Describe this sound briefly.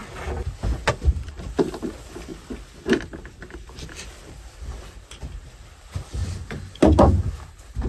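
Handling noises of people moving about inside a small wooden cabin: scattered knocks, thumps and rustling.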